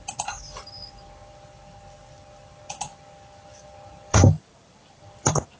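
Computer mouse clicking a few times at irregular intervals, the loudest click about two-thirds of the way through and a quick double click near the end, over a faint steady hum.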